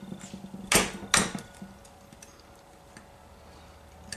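Small cast iron skillet, held upside down, knocked twice against a plate about a second in, two sharp knocks in quick succession, to jar loose a cookie stuck in the pan.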